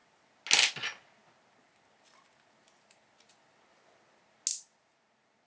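Small metal screw and hex key handled against 3D-printed plastic extruder parts: a quick cluster of sharp clicks about half a second in, faint ticks after, and one more sharp click near the end.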